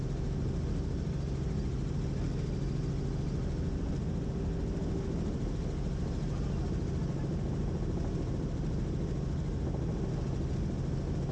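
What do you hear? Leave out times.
Helicopter in flight: steady rotor and engine noise with a constant low hum, unchanging throughout.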